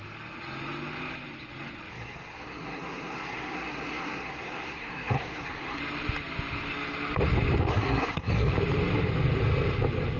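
Old Jeep's engine running at low speed, its pitch rising and falling. About seven seconds in it gets louder and rougher, with two sharp knocks as the vehicle moves over the trail.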